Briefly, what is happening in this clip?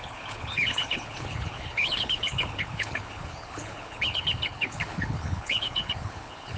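Bald eagle calling.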